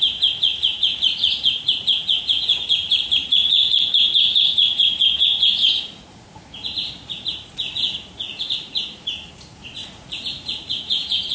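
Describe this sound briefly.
A group of ducklings peeping: fast runs of high, repeated peeps that stop and start, swelling into long continuous runs.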